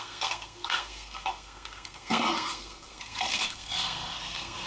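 A cardboard packing tube being handled and opened, with a plastic-wrapped part slid out of it: scattered knocks and rustles, the sharpest knock about two seconds in.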